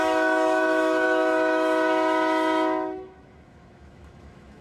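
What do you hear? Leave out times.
Diesel locomotive's multi-chime air horn sounding at a grade crossing: one short blast.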